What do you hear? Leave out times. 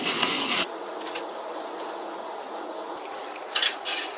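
Workshop handling sounds.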